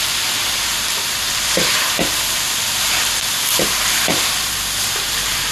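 Shredded cabbage sizzling gently in oil in a stainless steel pot on low heat, a steady hiss. A wooden spoon stirs it and knocks lightly against the pot several times, mostly in pairs.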